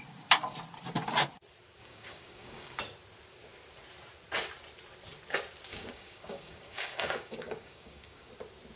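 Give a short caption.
A Honda CT110 aluminium cylinder head being rinsed and scrubbed in a solvent parts-washer tank: liquid running and metal clattering against the tank.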